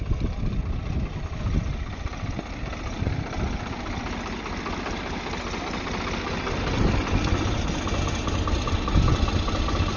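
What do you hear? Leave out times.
Tractor's diesel engine running.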